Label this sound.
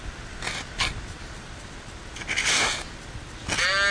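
sheep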